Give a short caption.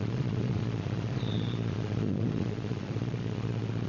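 Vehicle engine idling with a steady low hum.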